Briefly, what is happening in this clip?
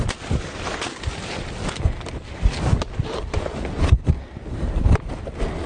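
Dry banana leaves and brush rustling and crackling, with many irregular snaps, as someone steps through and handles the leaf litter.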